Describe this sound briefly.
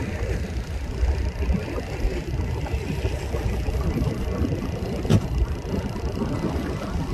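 Steady low rumble of a fishing boat's engine.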